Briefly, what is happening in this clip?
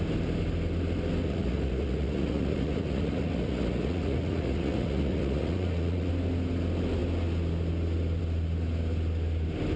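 Citabria 7ECA's 115 hp four-cylinder aero engine and propeller running under power, heard from inside the cockpit as a steady loud drone.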